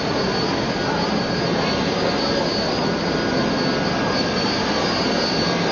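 Steady hiss of steam venting from NSW 32 class steam locomotive 3265 standing at the platform, with a thin high tone running through it.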